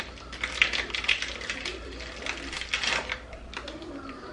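Crinkly plastic packaging and hands peeling apart raw salt pork slices, a quick run of small crackles and clicks that thins out after about three seconds.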